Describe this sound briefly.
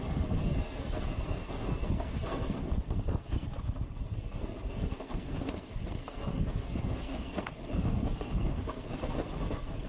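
Mountain bike riding over a rough, leaf-strewn dirt trail: a steady rumble of tyres on the ground, with frequent clicks and rattles from the bike jolting over rocks and roots.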